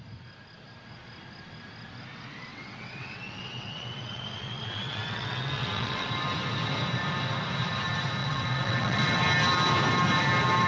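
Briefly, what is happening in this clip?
Aircraft engines.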